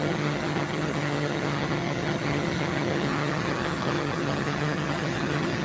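Steady low mechanical hum of a running machine, even and unbroken, with no strokes or knocks in it.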